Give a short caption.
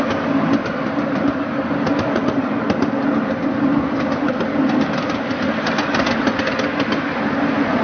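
A 7¼-inch gauge miniature railway train, hauled by a Black Five model locomotive, running along the track as heard from a riding car: a steady rumble of steel wheels on rail with frequent short clicks.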